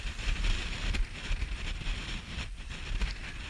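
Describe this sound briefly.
Strong wind buffeting the camera microphone in gusts, over the steady hiss of breaking surf.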